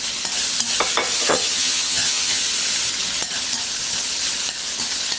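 Pork belly pieces sizzling steadily as they are stir-fried in a nonstick wok, with a few light clicks of the stirring utensil against the pan. The pork is being lightly fried to render out some of its fat.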